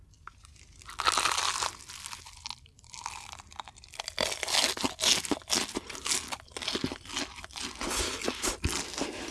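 Close-miked crunchy eating: a person biting into and chewing crispy, crumb-coated food, with a loud burst of crunching about a second in and a fast run of crackly crunches through the second half.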